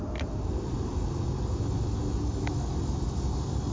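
Steady outdoor ambience with insects buzzing, broken by a sharp click shortly after the start and a fainter click a bit past the middle.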